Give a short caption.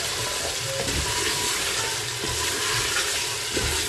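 Chicken pieces and chopped onion sizzling as they fry in oil in a metal pressure cooker pot, stirred with a wooden spoon that scrapes and now and then knocks against the pot.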